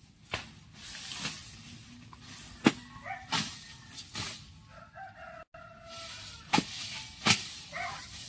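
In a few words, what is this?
machete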